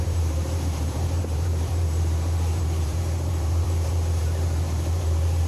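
Boat engine running steadily under way, a constant low drone, with wind rushing over the microphone.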